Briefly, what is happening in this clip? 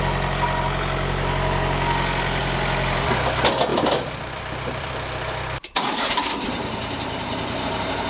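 Compact tractor engine running, its speed changing a few times.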